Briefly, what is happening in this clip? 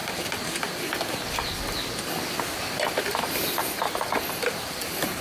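Irregular light clicks and knocks.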